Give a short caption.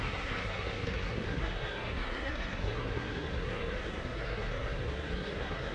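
Wind rush on the microphone of a 2008 Honda CBR1000RR inline-four sportbike at road speed, with the engine's steady note underneath.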